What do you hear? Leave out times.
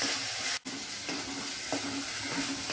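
Chopped onions and tomatoes sizzling in hot oil in a steel kadai while a perforated metal spatula stirs and scrapes them around the pan, sautéing them soft. The sizzle is a steady hiss.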